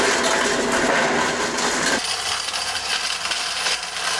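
7.5 hp hammer mill grinding babaçu coconut: the hard nut pieces make a dense, fast rattling clatter against the hammers over the running machine. About two seconds in the deeper part of the sound falls away while the clatter goes on.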